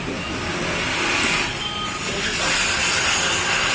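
Road traffic noise, a steady hiss that swells as vehicles pass.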